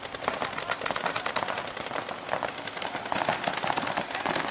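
Several paintball markers firing rapid streams of shots at once, a dense run of quick, overlapping pops.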